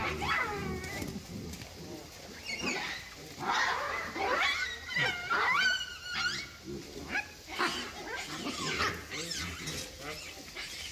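Hamadryas baboons calling and screaming, a string of high calls that rise and fall in pitch, thickest in the middle and thinning out near the end.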